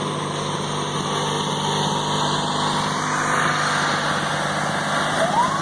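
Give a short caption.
Vehicle engines running steadily.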